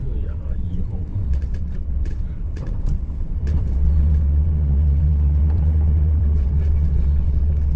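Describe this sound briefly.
Road noise inside a moving vehicle: a steady low rumble of engine and tyres.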